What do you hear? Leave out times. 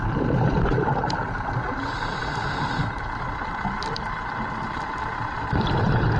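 Scuba diver's underwater breathing.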